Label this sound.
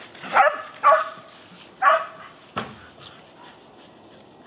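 dog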